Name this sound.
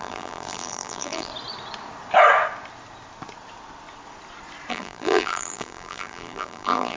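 dog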